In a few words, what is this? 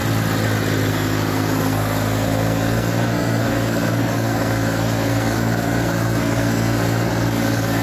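tractor engine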